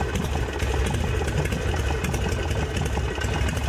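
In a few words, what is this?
motorcycle engine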